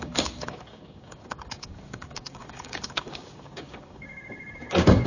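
Computer keyboard typing in quick, uneven clicks. About four seconds in, a telephone rings with a steady two-tone ring lasting about two seconds, and a single loud thump comes while it rings.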